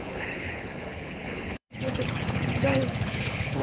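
Steady background noise with faint voices, broken by a brief total dropout about two seconds in.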